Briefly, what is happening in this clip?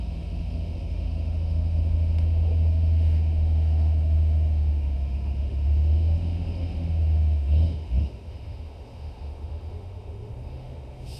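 Hino dump truck's diesel engine pulling up a dirt haul-road slope.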